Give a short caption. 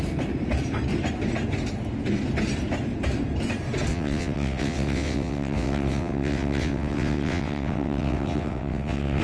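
Freight train of loaded container flatcars rolling past: a steady rail rumble with frequent clicks and knocks of the wheels over the rail joints.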